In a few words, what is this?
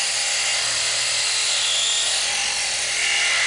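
reciprocating saw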